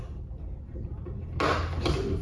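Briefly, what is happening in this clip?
Protein shake being shaken hard in a plastic shaker bottle, a fast steady rattle.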